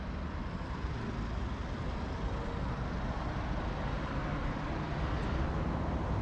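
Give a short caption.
Road traffic on a nearby road: a steady rumble.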